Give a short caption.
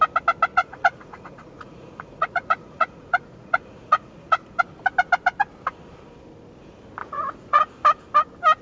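Wild turkey yelping: runs of loud, short, evenly spaced notes.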